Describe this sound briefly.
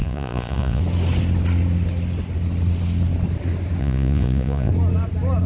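Steady drone of the wooden motor vessel's engine, with wind and waves splashing at the bow.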